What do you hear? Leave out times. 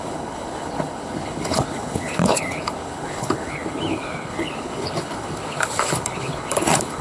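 Twigs and thorn-bush branches cracking, scraping and rustling against the camera as it pushes in among a magpie's stick nest.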